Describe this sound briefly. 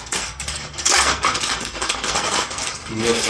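Plastic wrap and a small plastic parts bag crinkling and rustling as they are handled and pulled off a scale platform.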